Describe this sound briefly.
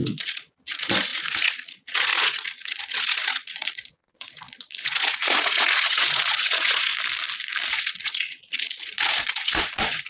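Clear plastic packaging sleeve crinkling and crackling as it is handled and pulled off a flexible gooseneck arm, in irregular spells with sharp crackles.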